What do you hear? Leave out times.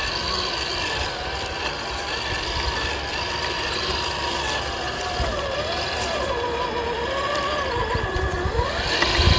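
Small electric motors whining at a steady pitch, with one lower tone wandering up and down as the throttle changes.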